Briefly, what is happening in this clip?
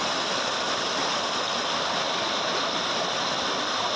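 Muddy floodwater rushing and churning over a concrete edge, loud and steady.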